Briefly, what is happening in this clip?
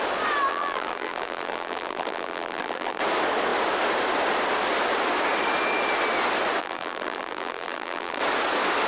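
Ocean surf breaking and washing in the shallows: a steady rushing noise.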